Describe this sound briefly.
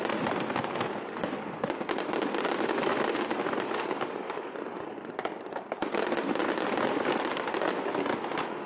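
Aerial fireworks bursting in rapid volleys.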